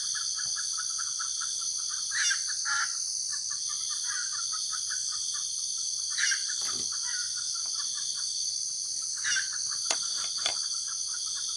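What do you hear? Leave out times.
Tropical forest ambience: a steady high-pitched insect drone.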